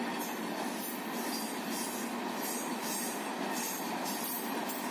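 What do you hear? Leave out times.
Indian Railways passenger coaches rolling past at close range, giving a steady rumble of wheels on rail.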